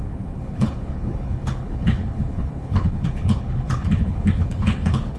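Computer keyboard keys clicking in scattered, irregular keystrokes, coming more often from about one and a half seconds in.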